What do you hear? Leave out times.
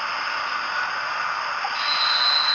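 Train running and drawing to a stop.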